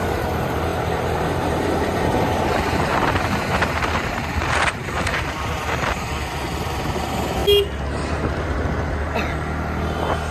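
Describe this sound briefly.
Steady low road and wind rumble of a moving vehicle in city traffic.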